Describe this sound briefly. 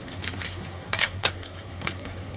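Irregular small clicks and scrapes of screws being started and driven with a screwdriver to fit an RC car chassis's rear body mount.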